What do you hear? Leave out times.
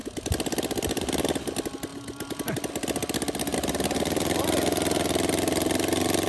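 Engine of a large-scale radio-control F4B-4 biplane model running on its stand.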